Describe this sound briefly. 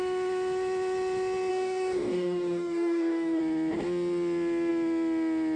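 Kawasaki ZX-10R inline-four superbike with a Spark full race exhaust system, heard close up while riding.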